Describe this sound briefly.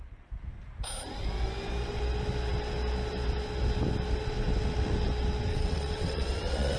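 Wind buffeting the microphone.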